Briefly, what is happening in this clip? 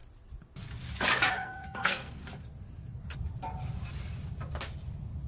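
Dishes and metal utensils clinking and clattering.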